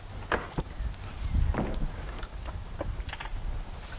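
Latch on the hinged side hatch of an enclosed car trailer being released and the hatch swung up: a sharp click about half a second in and a softer one just after, then low rumbling.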